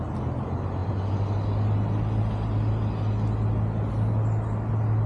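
A steady low engine hum that grows a little louder about half a second in and then holds, over a background of outdoor noise.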